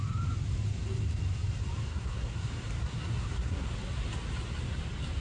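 Uneven low outdoor rumble, with a couple of faint, short, high rising calls about half a second in and again about two seconds in.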